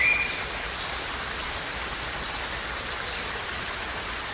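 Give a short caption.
Water splashing steadily over a small rocky cascade in a stream.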